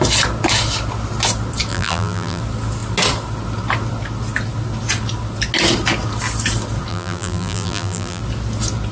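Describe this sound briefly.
Pink plastic spoon scraping and clicking against a plastic yogurt cup and its peeled-back foil lid, in short scattered clicks.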